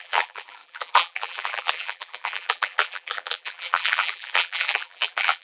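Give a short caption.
Packaging crinkling and rustling as a box is unpacked by hand.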